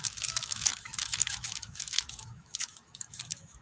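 Crinkling and crackling of a plastic bait packet being handled, the crackles dense for about the first two seconds, then sparser.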